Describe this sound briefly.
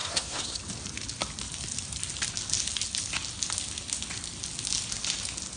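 Steady rain falling on a pool.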